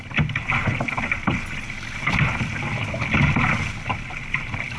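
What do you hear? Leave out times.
Water rushing and splashing along the hulls of a Topcat sailing catamaran under way, with wind buffeting the microphone. Irregular sharp slaps and thumps of the hull against the water stand out over the steady wash.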